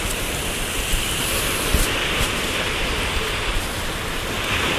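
Surf breaking and washing up the beach: a steady rush of water, with a few low wind thumps on the microphone.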